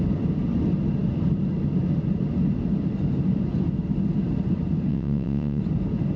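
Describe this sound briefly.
Airbus A320-211's CFM56 jet engines at takeoff thrust, heard from inside the cabin behind the wing, as the airliner accelerates down the runway.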